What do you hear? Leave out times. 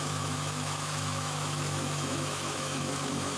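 Electric drill driving a curve saw attachment, running continuously with a steady motor hum and the noise of the blade sawing through a speaker cabinet's wooden baffle to enlarge the driver hole.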